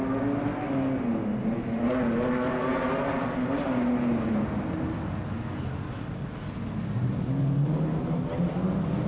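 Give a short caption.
Classic car engine revving up and down repeatedly as the car is driven through a tight slalom course, the pitch climbing with each acceleration and dropping as it lifts off.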